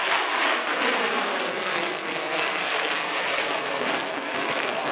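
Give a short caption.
Jet noise from a Lockheed Martin F-22 Raptor's two Pratt & Whitney F119 turbofans as the fighter climbs steeply after takeoff.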